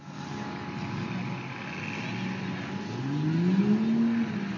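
Pickup truck engine working hard in a mud bog pit. It revs up with a rising pitch about three seconds in, peaks, then drops away shortly before the end.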